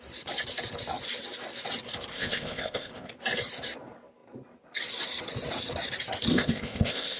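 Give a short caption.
A dye-soaked cloth rag rubbed over the wood of a quilted maple guitar body, a soft swishing scrub.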